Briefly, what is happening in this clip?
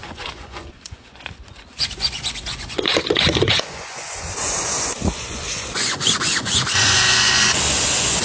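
A run of short, abruptly cut car-cleaning sounds.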